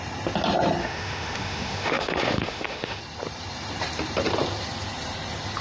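Kitchen handling noises from a nonstick saucepan being picked up and set on the stove: a scrape, then a quick cluster of metal knocks, and a smaller clatter, over a faint steady hiss.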